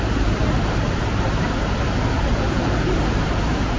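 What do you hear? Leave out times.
Water rushing into a canal lock chamber through the sluices at the foot of the closed lock gates as the lock fills: a loud, steady rush with a low, steady hum beneath it.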